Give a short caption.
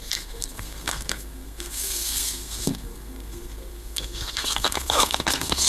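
Paper and cardboard packaging of a smartphone box being handled: rustling and sliding of paper sleeves and card inserts.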